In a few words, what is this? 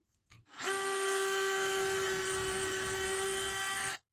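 drill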